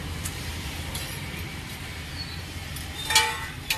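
Steady low rumble of street traffic, with one short ringing clink of a steel spoon against a steel chutney pot about three seconds in.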